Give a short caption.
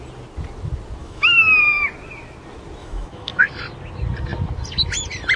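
Several birds calling and chirping. Scattered short, harsh calls come first.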